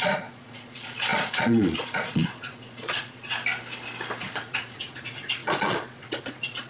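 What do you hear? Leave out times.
Irregular light clicks and clinks of small hard objects, a dozen or so scattered through.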